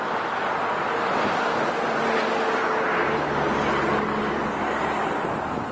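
A steady rushing noise with faint low humming tones underneath.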